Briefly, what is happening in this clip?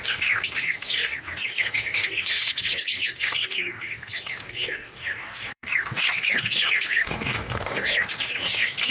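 A group of budgerigars chattering and chirping continuously, many short calls overlapping.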